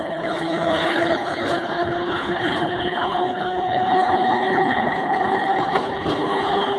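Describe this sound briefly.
FNV/Cobrasma series 4400 electric train accelerating out of a station: its traction motors growl with a whine that climbs slowly and steadily in pitch as speed builds, over the rumble and clatter of wheels on rail.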